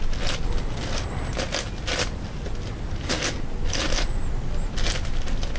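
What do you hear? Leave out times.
Plastic layers of a Meilong 10x10 speed cube being turned by hand.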